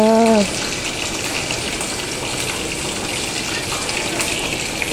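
Hot oil sizzling steadily as chicken pieces deep-fry.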